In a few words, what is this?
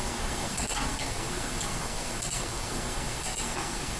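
computer mouse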